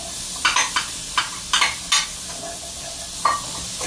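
Chard stems, onion and garlic sizzling in hot olive oil in a sauté pan, with a steady hiss. A utensil clicks against the pan about seven times, mostly in the first half.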